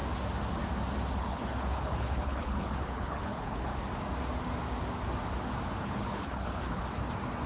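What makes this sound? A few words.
wind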